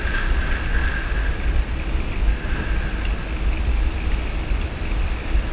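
Wind buffeting the microphone of a bicycle-mounted GoPro camera while riding, a steady low rumble with a faint hiss over it.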